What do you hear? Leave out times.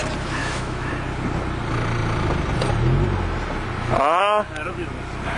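People shouting and cheering.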